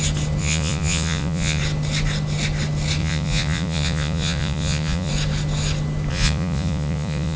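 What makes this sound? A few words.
knife scraping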